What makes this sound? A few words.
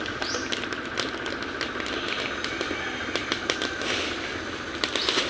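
bird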